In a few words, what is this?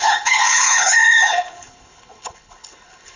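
rooster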